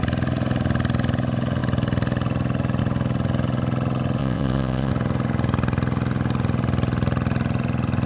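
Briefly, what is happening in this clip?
Vikyno RV125-2 hand tractor's single-cylinder diesel engine running steadily under load as its cage wheels work through paddy mud.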